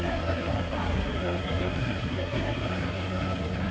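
Motorcycle engine running steadily under way, with a constant low hum and road and wind noise.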